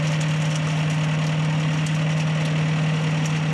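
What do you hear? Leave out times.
Rico RI6060 wood chipper with a 6.5 hp engine running steadily under load as branches are fed in, the engine's even drone overlaid by continual crackling and crunching of wood being chipped.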